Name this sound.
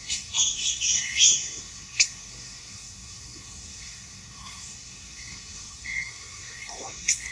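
bird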